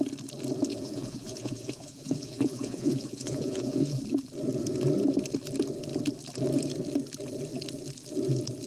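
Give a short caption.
Muffled water sloshing and gurgling around a camera in the water, in uneven surges.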